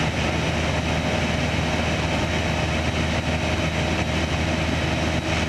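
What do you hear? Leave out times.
Piper PA-28 Archer's four-cylinder Lycoming engine and propeller droning steadily in cruise, heard from inside the cabin.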